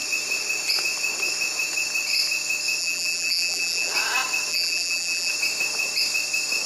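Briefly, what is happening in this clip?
Tropical forest insects calling.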